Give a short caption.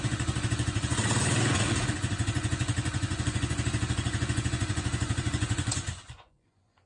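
Small ATV engine running with a rear wheel spinning freely.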